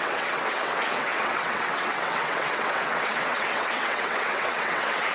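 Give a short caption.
Audience applauding.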